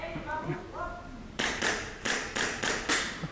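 Airsoft gun firing six shots in a quick, slightly uneven string of about a second and a half, starting about one and a half seconds in.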